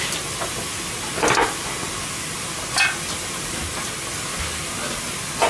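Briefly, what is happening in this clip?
Noodles boiling in a shallow pan of water, a steady bubbling hiss. Over it come sharp clicks and taps of utensils against the pan, singly and in short clusters, as the noodles are stirred.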